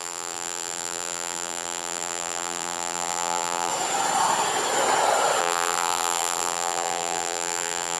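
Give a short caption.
Outdoor ambience: a steady, high-pitched insect drone over a hiss.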